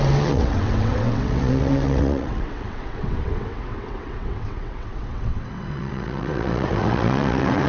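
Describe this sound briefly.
Volkswagen Golf 7 GTI and Golf R 2.0-litre turbocharged four-cylinder engines accelerating hard one after another, the revs climbing and breaking at each gear change.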